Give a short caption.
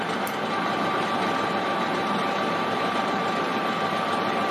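Manual metal lathe switched on and running under power, a steady mechanical whir with a faint constant whine. A single-point tool makes a threading pass, cutting a left-hand thread on a spindle.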